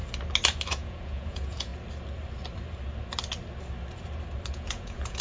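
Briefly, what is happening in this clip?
Light, irregular crinkles and clicks of clear plastic packets and nail polish strip sheets being handled and peeled apart.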